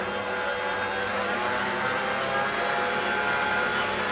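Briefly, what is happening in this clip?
Signora stand mixer's electric motor running steadily with a smooth whine, now running smoothly and with full power after being repaired for lack of power.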